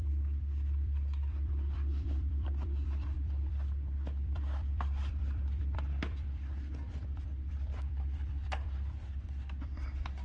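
Mountain bike tire being handled and worked onto its rim by hand: light rubber scraping and scattered small clicks, with two sharper clicks in the second half, over a steady low rumble.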